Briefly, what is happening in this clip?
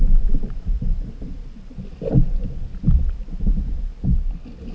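Water splashing and sloshing against an open canoe, with many knocks and thumps on the hull as a swimmer hauls himself back into the boat over the side.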